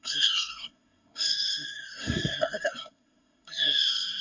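Three high-pitched cat meows from a meme sound clip: a short one that rises and falls, then two long, level cries.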